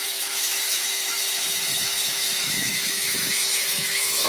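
Electric angle grinder running with a steady whine, its sanding disc grinding paint and filler off a metal motorcycle fuel tank; the scraping grows coarser from about two seconds in as the disc is pressed harder against the tank.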